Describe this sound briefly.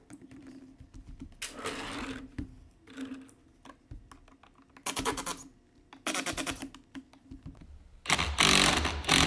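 Cordless drill driver backing screws out of masonite stage-floor sheets, its motor running in many short bursts with clicks and rattles between them.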